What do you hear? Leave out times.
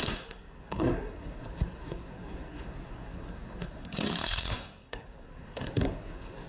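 Hand tools being handled on a plywood panel: a few short scrapes and sharp knocks.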